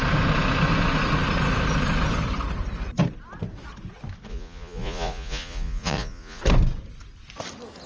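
Land Rover Defender 110 engine running for about three seconds, then falling quiet. A door clicks open, a few knocks follow, and a door is slammed shut near the end, which is the loudest sound.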